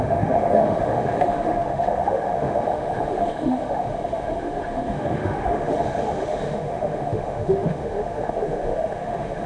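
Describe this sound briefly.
A scuba diver's regulator heard underwater.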